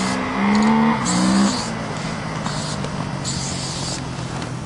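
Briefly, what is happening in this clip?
Aerosol spray paint can hissing in many short bursts as a graffiti piece is painted onto a freight car. In between come a few low pitched sounds that slide up and down, like a vehicle passing.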